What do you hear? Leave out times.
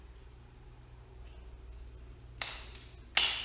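Wire cutters snipping through the old loom wires.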